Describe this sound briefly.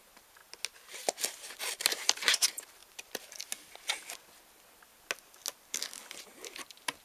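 Cardboard shipping box being opened by hand: packing tape tearing and cardboard flaps scraping and rustling, in irregular bursts with sharp clicks between.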